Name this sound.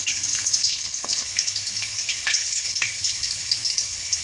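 frying garlic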